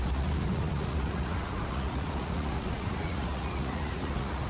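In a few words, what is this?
cricket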